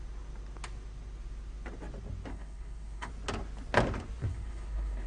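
Scattered light clicks and knocks of hands working at a Corvette's rear hatch glass and its fittings, the loudest about three and a half seconds in, over a steady low hum.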